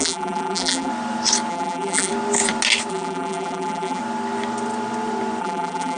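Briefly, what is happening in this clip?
Kitchen knife slicing sweet peppers on a wooden cutting board.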